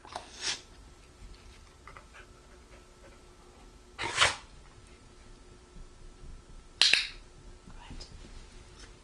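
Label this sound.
clicker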